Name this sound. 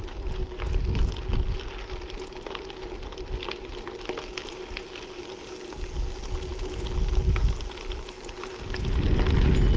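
wind noise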